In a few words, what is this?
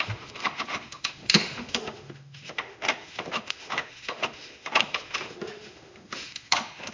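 ratchet wrench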